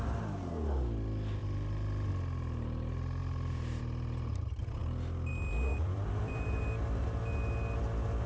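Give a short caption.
Snowmobile engine running under way.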